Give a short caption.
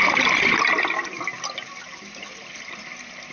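Scuba regulator breathing heard underwater: a hissing inhale through the demand valve.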